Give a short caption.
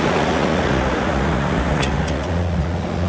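Road traffic: cars passing close by.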